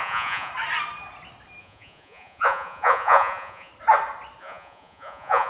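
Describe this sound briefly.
Hunting dogs barking in clusters of quick, sharp barks, several bursts with short lulls between them.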